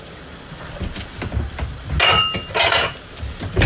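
Kitchenware clinking and knocking: three sharp strikes, about two seconds in, again shortly after, and near the end. The first rings briefly with a clear tone.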